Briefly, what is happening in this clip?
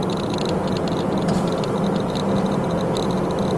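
A car's engine and tyre noise heard inside the cabin as it pulls away and gathers speed.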